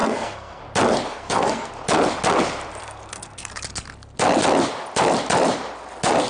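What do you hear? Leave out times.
SIG P228 9mm pistol fired in quick pairs and strings of shots with short pauses between strings, a timed multi-target course of fire.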